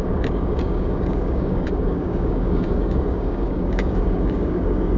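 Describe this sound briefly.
Steady engine and road rumble of a car driving along, heard from inside the cabin.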